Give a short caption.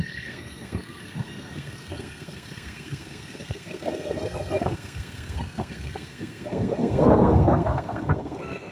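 A moving vehicle heard from on board.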